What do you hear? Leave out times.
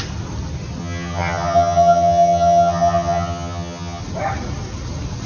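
An animal calling: a few short calls.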